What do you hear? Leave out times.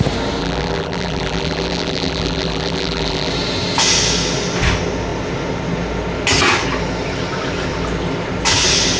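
Railcar restroom toilet flushing into its stainless steel bowl: a few clicks.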